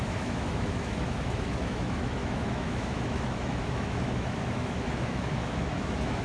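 Metro station escalator running as it carries the rider down: a steady low rumble with a fainter hiss above it.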